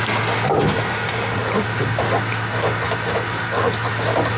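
Washing machine hose's metal coupling being unscrewed by hand from a laundry shutoff valve: faint rubbing and small clicks, with one light knock about a second in, over a low steady hum.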